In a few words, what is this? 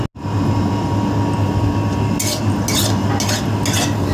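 stirring pan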